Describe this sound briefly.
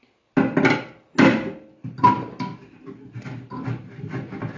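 Screwdriver working the screws that hold a microwave oven's magnetron to its sheet-metal frame.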